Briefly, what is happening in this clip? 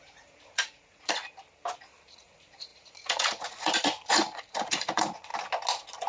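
Light clicks and clatter of hand work on a car heater box assembly.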